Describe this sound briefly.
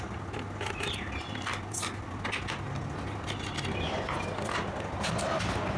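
Irregular sharp plastic clicks and snaps as a Dell Latitude 3440 laptop keyboard is pried out of its palmrest and lifted off, over a steady background hum.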